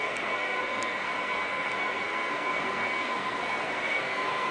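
Hatchery water pumps and equipment running: a steady rushing drone with a constant high whine, unchanging throughout.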